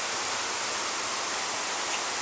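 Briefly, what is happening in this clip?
A stream running below, a steady even rush of water that does not change.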